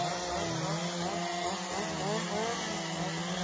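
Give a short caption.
Several chainsaws running at once, each rising and falling in pitch as it revs and bogs in the cut, while they carve the long grooves into the logs of a hand-cut log house; a bit noisy.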